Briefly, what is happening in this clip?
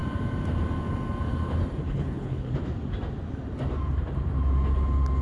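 Shimabara Railway diesel railcar running along the line, heard from on board.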